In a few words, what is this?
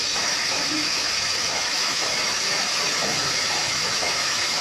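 applause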